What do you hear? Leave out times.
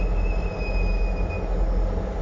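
A freight train moving slowly, with a diesel locomotive's engine running in a steady low hum.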